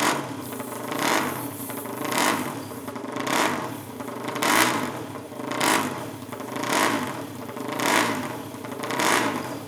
day of champions ... silverstone ... pit lane walkabout ... rode lavaliers clipped to hat to ls 11 ...